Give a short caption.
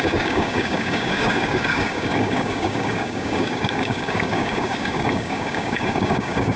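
Bicycle riding on a rough dirt road: steady tyre and road noise with scattered small knocks and rattles, and wind on the action-cam microphone.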